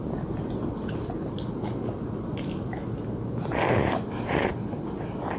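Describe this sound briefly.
Bernese mountain dog chewing and biting a tennis ball: soft intermittent gnawing clicks, with a few louder sharp bites scattered through.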